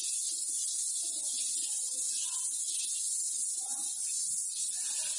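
Steady high-pitched hiss, with faint indistinct voices underneath.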